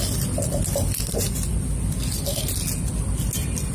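Boiled egg being peeled by hand: the shell cracks and is picked off in a run of small, irregular crackling clicks.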